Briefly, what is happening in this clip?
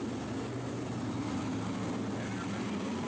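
A pack of dirt late model race cars with GM 602 crate small-block V8 engines running laps around a dirt oval, a loud, continuous engine roar that rises and falls as the cars pass by.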